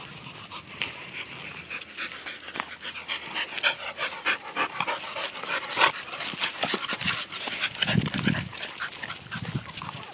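A dog panting in quick, repeated breaths.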